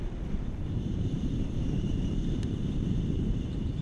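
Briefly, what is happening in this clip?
Wind rushing over an action camera's microphone in tandem paraglider flight: a loud, steady, low buffeting.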